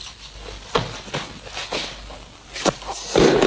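Footsteps and shuffling of people moving about during a hand-to-hand drill, with a few short knocks and one heavier thud near the end.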